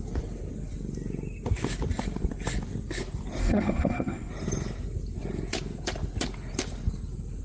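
A domestic tabby cat purring with a low, steady rumble while its belly is rubbed. There is a brief louder scuffle of handling about four seconds in, and a few sharp ticks near the end.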